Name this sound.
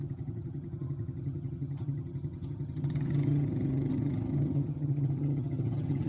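engine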